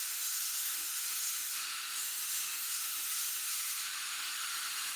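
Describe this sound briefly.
Hand-cranked bamboo and rattan slicing machine running, its blades slicing bamboo into thin strips with a steady hissing rasp.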